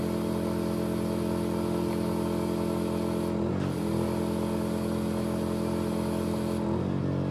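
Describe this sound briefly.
Pressure washer running steadily, its engine note constant under the hiss of the wand's spray. The spray cuts out and starts again several times as the trigger is released and pulled.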